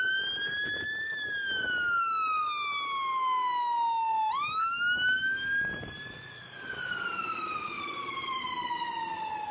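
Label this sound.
fire engine siren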